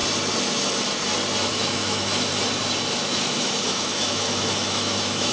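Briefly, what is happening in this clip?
Sandblaster running continuously, a steady hiss of air and abrasive grit blasting into York stone, with a steady low machine hum beneath it.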